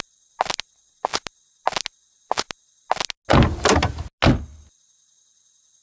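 A regular series of short clicks, about six of them a little over half a second apart, then a louder clatter with a dull low thud about three and a half seconds in, after which the sound stops dead.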